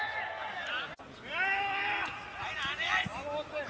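Several men's voices shouting and calling on a football pitch, overlapping, with a brief break in the sound about a second in.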